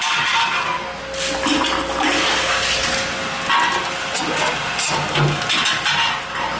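Tomra T-53 reverse vending machine taking in a returned can: its motor-driven mechanism runs with a steady hum while the can rattles and clatters through it, with short knocks along the way.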